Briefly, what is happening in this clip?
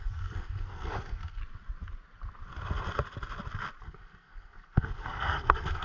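Shallow stream running over gravel, with wind buffeting the microphone and a few sharp clicks.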